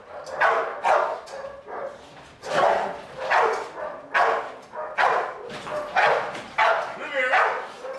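American bulldog barking repeatedly at a training helper during protection-training agitation, about one to two loud barks a second without a break.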